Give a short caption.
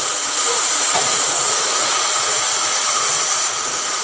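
Canister vacuum cleaner running continuously while its floor head is pushed over a hard wooden floor: a constant hiss with a steady whine in it.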